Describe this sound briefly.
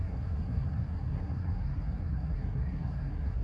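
Steady low engine rumble of a boat, with a constant droning hum and no change in pitch.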